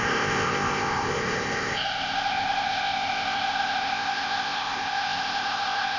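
Festool plunge router running steadily as it cuts a dado groove through plywood along a guide rail. Its steady whine jumps to a higher pitch about one and a half seconds in.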